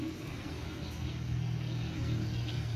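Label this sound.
chickens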